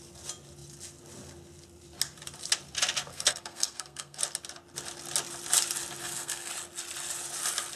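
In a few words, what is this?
plastic wrap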